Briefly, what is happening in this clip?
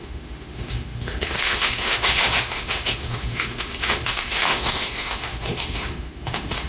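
Homemade glue slime being stretched, folded and squished between the hands.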